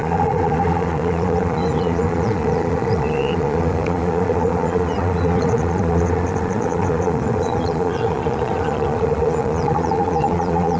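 Steady electric locomotive hum holding two even tones, the higher one dropping out about half a second in and returning near the end, with small birds chirping and trilling over it.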